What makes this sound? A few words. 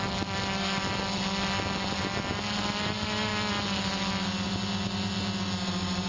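quadcopter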